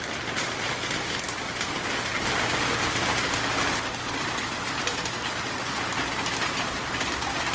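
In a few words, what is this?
rain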